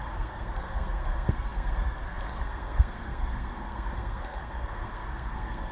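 Computer mouse clicking: two single clicks, then two quick double clicks, over a steady low room rumble.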